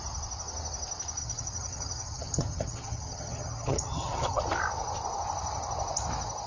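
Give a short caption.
Insects chirring steadily at a high pitch, faint, with scattered short ticks.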